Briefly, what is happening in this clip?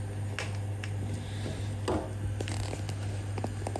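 Handling noise from a handheld camera: scattered clicks and short rustles over a steady low hum.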